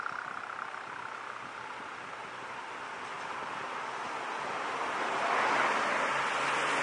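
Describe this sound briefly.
Road vehicles' engines running and passing close by.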